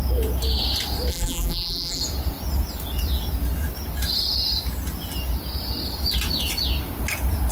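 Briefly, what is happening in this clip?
Small birds chirping and twittering in repeated short high calls, over a faint low rumble.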